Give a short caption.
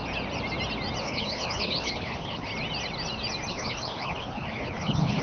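Many songbirds singing at once, a constant mix of quick chirps and trills, over a steady outdoor background hiss.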